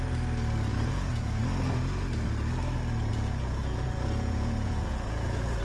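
BMW GS adventure motorcycle's boxer-twin engine running as it rides a rough dirt track, the engine note wavering up and down with the throttle over wind and gravel noise.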